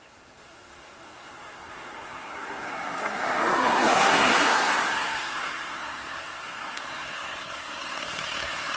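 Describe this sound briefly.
Two road vehicles drive past close by one after the other, each one's engine and tyre noise swelling to a peak and fading away.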